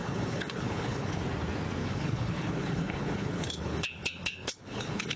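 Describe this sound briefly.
Steady traffic and street noise, broken by two short runs of sharp, ringing hammer blows on a chisel and sheet steel laid over a steel block.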